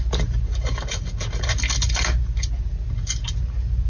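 Small nuts being loosened on the metal back plate of an old Hammond electric clock: light, irregular metallic clicks and scrapes of tool on nut, with a cluster and a sharper click about two seconds in.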